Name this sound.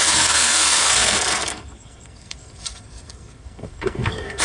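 power tool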